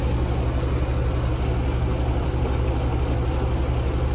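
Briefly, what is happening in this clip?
Cordless vacuum pump running with a steady low hum as it pulls a vacuum on the new condenser's refrigerant lines.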